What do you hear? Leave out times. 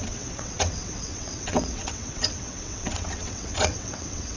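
Crickets chirping steadily and faintly, with scattered light clicks and taps from handling a circuit board during soldering.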